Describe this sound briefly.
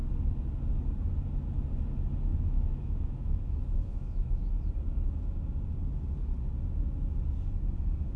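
A car driving at low speed, a steady low rumble of engine and tyres.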